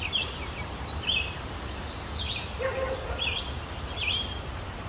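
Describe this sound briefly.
Birds chirping.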